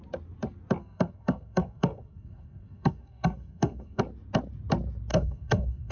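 Claw hammer driving nails into a wooden block to fasten it to a timber post. Quick, sharp strikes: a run of about seven, a short pause, then about ten more at roughly three a second.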